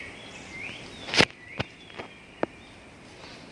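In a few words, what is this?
forest ambience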